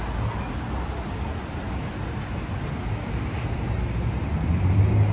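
Steady low rumble of city street traffic, cars driving past, swelling louder about five seconds in.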